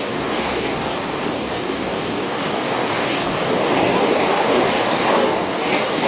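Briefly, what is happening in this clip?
Steady rush of wind and water, with wind buffeting the microphone; no regular beat stands out.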